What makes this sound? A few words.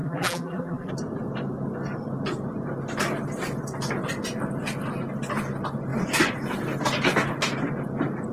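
handling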